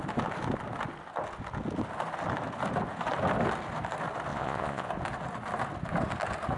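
A wooden frame on plastic-barrel rollers being pushed across a dirt and gravel lot by a horse. It makes a continuous rolling rumble, thick with small crunches and clicks of grit under the barrels.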